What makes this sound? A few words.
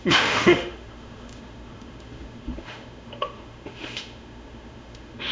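man's voice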